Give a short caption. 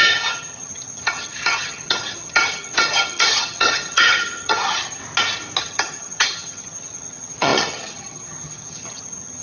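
A metal spoon scraping and knocking against the inside of an aluminium cooking pot as chicken masala is scraped out onto rice in a larger aluminium pot.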